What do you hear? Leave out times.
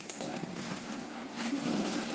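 Plastic courier mailer bag crinkling and rustling as it is handled and pulled open by hand.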